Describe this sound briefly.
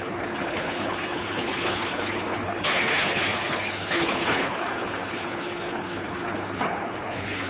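Cut-to-length line for heavy steel plate running with a steady machine hum, broken by sharp metal bangs.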